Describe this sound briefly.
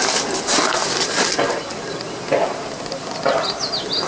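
Footsteps on straw and dirt, uneven steps as someone walks along a trench.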